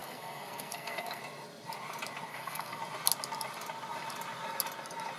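Roller inductor of a Heathkit SA2060A antenna tuner being spun fast by a crank-type spinner knob, its gear train and turns counter whirring steadily with scattered small clicks.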